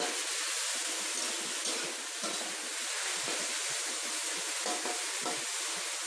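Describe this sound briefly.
Bhutan oyster mushrooms and chilies sizzling in hot oil in a wok, with a metal spatula scraping and clicking against the pan as they are stir-fried.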